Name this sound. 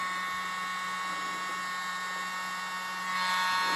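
mini blower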